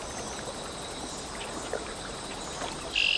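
Chorus of insects and frogs: a rapid, regular high pulsing runs steadily, and a short, loud buzzing call cuts in for about half a second near the end.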